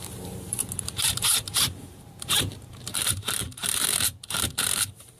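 Worm-drive hose clamp being tightened with a cordless drill/driver around a spa air blower's rubber coupling, in a run of short bursts with the longest about three and a half seconds in.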